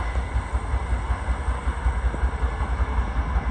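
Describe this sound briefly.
Train on the line running at a distance: a faint steady whine over an uneven low rumble.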